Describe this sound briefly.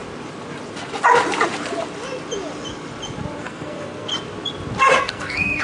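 Pool water splashing and sloshing as a child and a swimming dog paddle through it.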